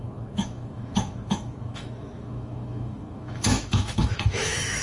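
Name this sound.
desk fan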